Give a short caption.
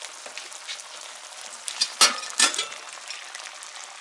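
Eggs and pieces of meat frying in a pan, a steady sizzle.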